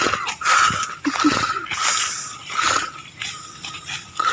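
Footsteps crunching and rustling through dry leaf litter and undergrowth, in irregular strokes about one every half second to second.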